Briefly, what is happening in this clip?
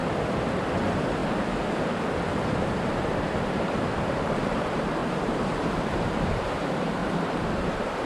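The Pecos River, a mountain trout stream, rushing fast over rocks and riffles in a steady wash of water.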